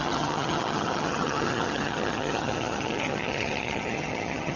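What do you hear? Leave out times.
Water gushing from a tubewell pipe into a concrete channel: a steady, loud rush of water.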